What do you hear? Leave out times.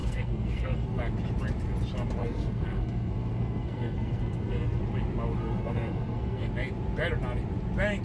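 Steady drone of a semi truck's diesel engine and tyres at highway speed, heard from inside the cab.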